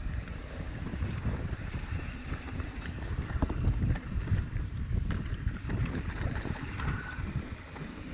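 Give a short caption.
Mountain bike descending a dirt trail: wind rushes over the rider's camera microphone under a constant low rumble, with scattered knocks and rattles as the bike goes over bumps.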